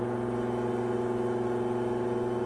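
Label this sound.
coffee grinder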